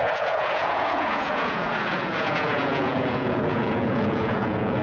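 Jet aircraft flying a display pass: a loud, steady engine rush whose tone sweeps downward over the first two seconds.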